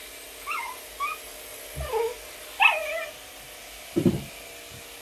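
Corgi puppy giving a series of short, high whines and yelps as it is brushed. About three and a half seconds in there is one louder, deeper sound.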